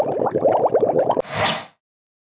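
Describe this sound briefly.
Foaming bubble sheet mask crackling and squishing as it is pressed against the skin, a dense run of rapid tiny pops.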